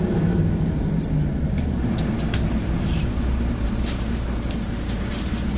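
City bus running along the road, heard from inside the passenger cabin: a steady low engine rumble with scattered clicks and rattles.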